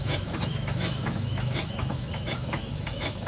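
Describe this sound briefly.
Potter's wheel spinning with a low mechanical hum and a rapid, uneven clicking as it turns.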